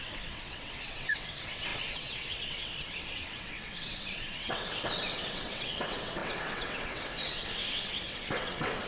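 Ospreys at their nest over a loud, steady hiss. About four and a half seconds in, a series of short, high, falling whistled calls comes at two or three a second for about three seconds. A few soft thumps sound as the birds land and shift on the nest.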